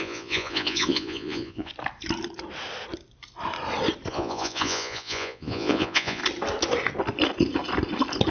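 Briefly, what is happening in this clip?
A person chewing and eating food close to the microphone.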